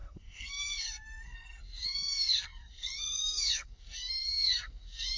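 A kitten meowing again and again: about six high-pitched meows, each rising and then falling in pitch and lasting about half a second.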